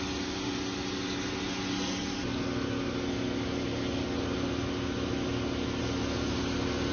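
An engine running steadily with an even hum, its tone changing abruptly about two seconds in.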